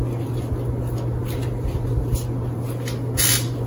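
Steady low hum with a few faint taps, and a brief rustling hiss near the end.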